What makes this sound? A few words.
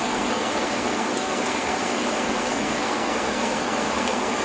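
room tone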